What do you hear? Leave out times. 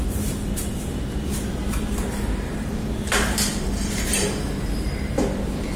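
Metal satellite-dish mount parts clinking as they are handled and fitted together.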